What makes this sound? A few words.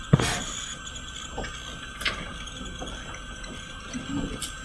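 clicks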